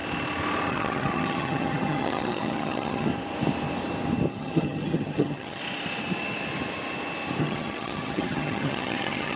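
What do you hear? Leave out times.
Boeing 737-300's CFM56-3 jet engines running as the airliner taxis: a steady rumble with a high, even whine. A few gusts of wind knock on the microphone past the midpoint.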